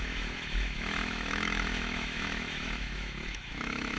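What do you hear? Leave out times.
Enduro dirt bike engine running under load, its pitch rising and falling as the throttle opens and closes, over a steady low wind rumble on the on-board microphone.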